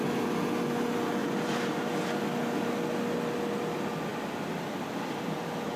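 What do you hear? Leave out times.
Steady hum and fan whir from the powered CNC mill control cabinet and its variable frequency drive, with a steady mid-pitched hum tone.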